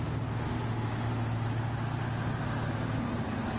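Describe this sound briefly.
M26 Pacific Dragon Wagon's 18-litre Hall-Scott six-cylinder petrol engine running steadily under way at low speed.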